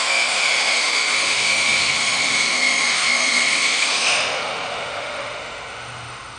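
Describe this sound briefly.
6-inch Porter-Cable circular saw cutting lengthwise through a boxed stack of Marlite faux-wood panels, a long steady cut with the motor's whine slowly sagging under load.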